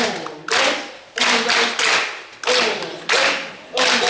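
A roomful of people clapping together in a repeating group rhythm of two claps then three, as a clapping exercise. The claps come in bursts every half to three-quarters of a second, with voices along with them.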